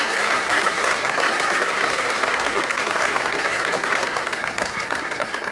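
Crowd applauding, a dense patter of many hands clapping that slowly dies away toward the end.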